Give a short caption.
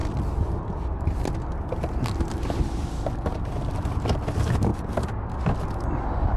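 A cardboard fish shipping box being handled and set down in an SUV's rear cargo area: scattered knocks and rustles over a steady low hum.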